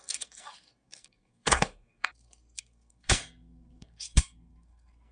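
Rustling and crinkling as the card lid is pulled off an aluminium foil food tray, then a thump. About three seconds in, an aluminium soda can's pull tab cracks open with a sharp pop, followed by a steady hiss of escaping fizz and a second sharp click.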